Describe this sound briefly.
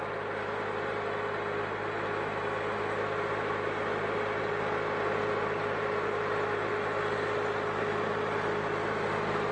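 Farm tractor's diesel engine running steadily under load as it drags a tined cultivator through a waterlogged paddy field, growing gradually louder as it approaches.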